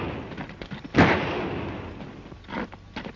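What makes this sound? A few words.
gunshot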